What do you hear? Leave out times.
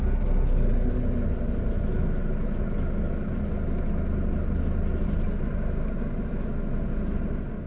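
City bus in motion heard from a passenger seat: steady engine and road rumble with light rattles and a faint whine that shifts in pitch.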